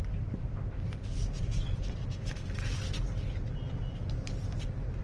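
Paper rustling as printed setup guides and a cardboard folder are handled and shuffled, in short crackly bursts, over a steady low rumble.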